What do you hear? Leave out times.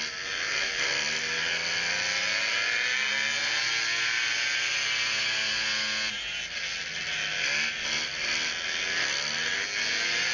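Racing snowmobile engine running hard at high revs.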